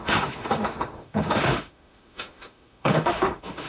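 Hand-cranked cut and emboss machine rolling a plate sandwich through to cut a window in card with a stitched-rectangle steel die, with plastic plates scraping and clacking. It comes as a few short bursts, then a pause about halfway, then more clicks and clatter.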